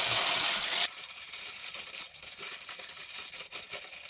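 Aluminium foil crinkling as hands crimp it over a pudding bowl; the crinkling stops suddenly about a second in, leaving only faint rustling of the foil.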